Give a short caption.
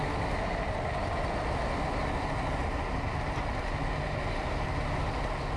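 Wind rushing over an action camera's microphone on a fast bicycle descent: a steady, heavy low rumble of buffeting.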